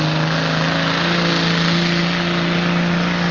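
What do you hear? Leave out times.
Turbocharged diesel engine of a Pro Stock pulling tractor running flat out under full load as it drags the weight sled: a steady, high engine note.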